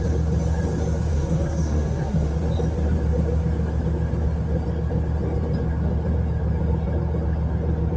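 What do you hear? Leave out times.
Diesel railbus engine idling while standing at the platform, heard from inside the cabin as a steady low drone.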